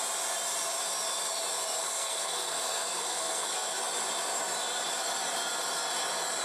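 Large 5-horsepower bandsaw blade cutting through a thick forged aluminum part, biting in aggressively as the power-fed table advances the work slowly. A steady, loud cutting noise with a faint constant tone in it.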